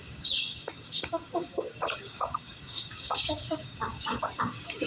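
Domestic chickens clucking: hens and a rooster giving many short, irregular clucks while foraging, with a few higher chirps.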